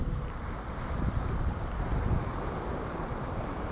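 Wind buffeting the microphone in an uneven low rumble, over the steady wash of surf on a sandy beach.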